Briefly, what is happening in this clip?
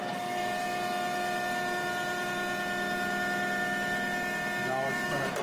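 Mattison surface grinder running with its table traversing: a steady hum of many tones from the machine.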